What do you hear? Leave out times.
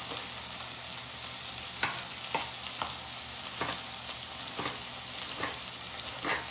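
Garlic and bell peppers sizzling steadily in a frying pan.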